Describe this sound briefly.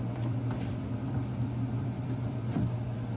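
Steady low machine hum, like a fan or motor running.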